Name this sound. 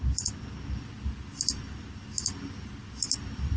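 computer mouse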